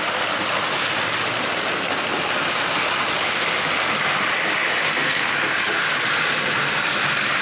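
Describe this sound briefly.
Hornby OO-gauge model of the Coronation Class locomotive Duchess of Sutherland running with its coaches: a steady whirr of the electric motor with the wheels rattling over the model track. It swells louder and eases off several times as the train passes close by on its laps of the layout.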